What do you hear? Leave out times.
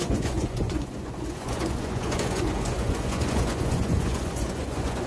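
A loft full of white domestic pigeons cooing continuously, with scattered sharp clicks and flutters of wings.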